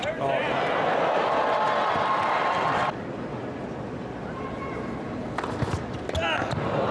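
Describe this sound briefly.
A tennis ball struck hard on a serve.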